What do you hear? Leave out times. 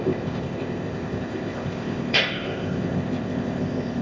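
A sailing yacht's inboard diesel engine running steadily at low revs, its pitch shifting as the single-lever throttle and gear control is worked while the boat anchors.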